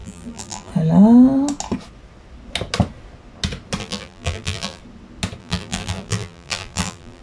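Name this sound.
computer keyboard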